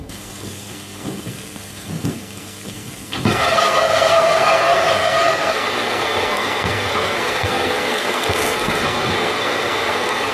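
Strips of black bread frying in butter in a pan, sizzling. The sizzle turns much louder about three seconds in and then holds steady, with a few light clicks from the tongs turning the strips.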